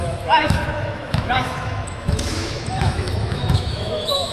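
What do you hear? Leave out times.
Basketball bouncing on a hardwood court in a large echoing indoor hall, a string of low thumps, with players' indistinct voices calling out across the court.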